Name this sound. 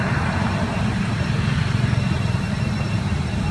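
background noise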